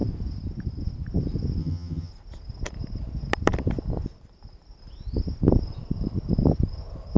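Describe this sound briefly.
Crickets chirping in a steady rapid pulse, over loud irregular low rumbling on the microphone.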